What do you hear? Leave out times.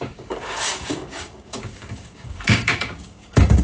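Kitchen dishes and utensils clinking and knocking as food is prepared, a few sharp clinks with a little ringing.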